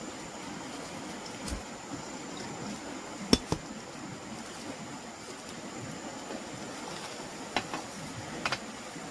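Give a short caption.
A knife blade clinking sharply against a thin metal tray a few times as roasted grasshoppers are scraped off it, over the steady rush of river water.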